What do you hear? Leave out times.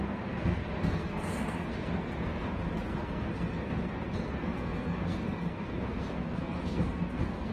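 Inside a wooden M-24 vintage tram running along its street track: a steady rumble of wheels on rail under a motor hum, with frequent light clicks and rattles.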